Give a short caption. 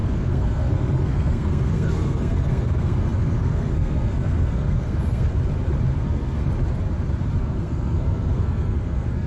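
Turbocharged Volkswagen four-cylinder with its exhaust cutout open after the downpipe, heard from inside the cabin.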